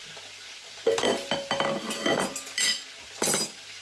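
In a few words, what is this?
pots and pans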